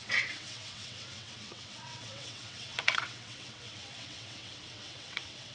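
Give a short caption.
Steady rushing hiss of a gas burner under a clay cooking pot.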